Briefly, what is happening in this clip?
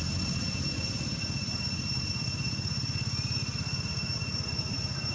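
A steady, unbroken high-pitched insect drone, like cicadas, over a low rumbling background.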